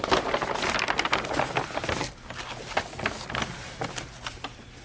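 A large newspaper rustling and crackling as it is shaken open and unfolded. The dense crackle lasts about two and a half seconds, then lighter, scattered rustles follow as the pages settle.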